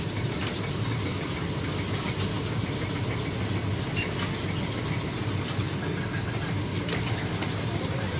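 Industrial blind-stitch sewing machine running steadily as it stitches neoprene wetsuit panels.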